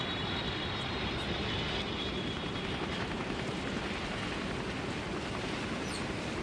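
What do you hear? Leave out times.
Loud steady engine rumble mixed with a rushing hiss.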